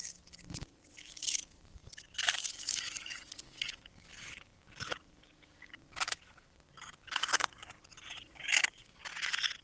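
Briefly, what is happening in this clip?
Hands handling smartwatch packaging: thin paper and plastic wrapping rustling and crinkling, with scattered light scrapes and taps against the cardboard box insert, on and off throughout.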